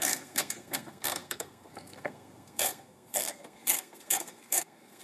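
Small hand ratchet clicking in short bursts as a bolt is worked loose, the sharpest clicks coming about twice a second in the second half.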